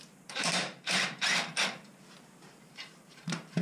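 Socket ratchet backing off the nut on a tie rod end's ball stud, clicking in short rasping runs: four quick strokes in the first two seconds, then a few more near the end.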